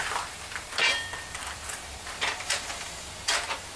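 Light knocks and clatter of wooden boards being handled and set against a workbench. About five short strikes, the loudest about a second in with a brief ring.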